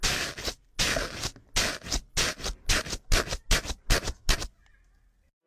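Repeated crackling crunches, about two a second and coming quicker toward the end, as a microphone head and a fingertip are pressed into a porous, bubbly rainbow foam slime. They stop shortly before the end.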